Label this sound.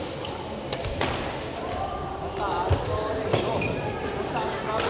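badminton racket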